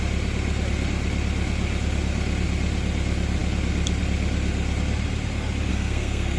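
Truck-mounted crane's engine running steadily at a low, even drone while the crane holds a concrete electric pole being raised.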